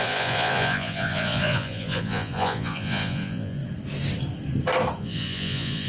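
Milk poured into a metal saucepan: a loud splashing gush for about the first second, then fading to faint trickles. A short knock about five seconds in.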